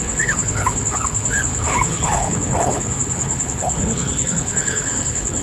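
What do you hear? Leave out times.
A young puppy whimpering: a run of short, high squeaky whines, over a low background rumble and a steady high-pitched tone.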